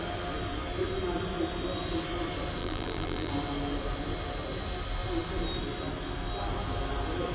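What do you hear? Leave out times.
Eachine E129 micro RC helicopter hovering, its motor and rotor giving a steady high whine that wavers slightly in pitch, in a large gym hall.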